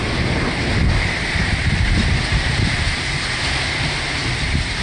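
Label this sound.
thundersnow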